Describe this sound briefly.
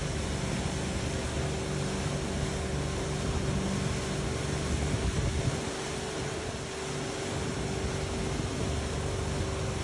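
Motorboat engine running steadily under way with a held hum, mixed with the rush of water from the wake and wind buffeting the microphone.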